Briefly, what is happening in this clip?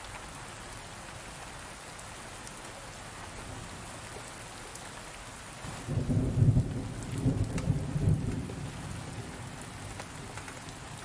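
Heavy rain pattering steadily on a window pane.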